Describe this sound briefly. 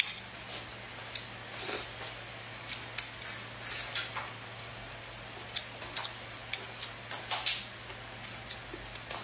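Chopsticks clicking and scraping against a ceramic rice bowl in many short, sharp clinks, with close-up chewing and mouth sounds of eating. A steady low hum runs underneath.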